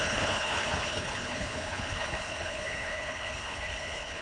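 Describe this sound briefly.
Class 444 Desiro electric train moving away, its traction motor whine in several tones sliding slightly lower and fading along with the rail noise.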